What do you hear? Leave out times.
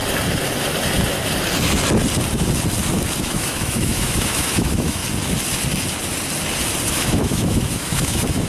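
Strong, gusty squall wind blowing across the microphone: a loud, steady rushing noise with an unsteady low rumble underneath.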